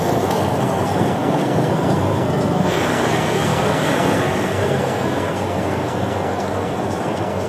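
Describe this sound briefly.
City street ambience.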